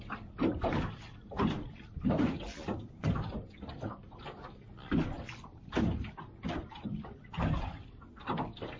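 Water slapping against the hull of a small fishing boat in repeated uneven slaps, about one to two a second.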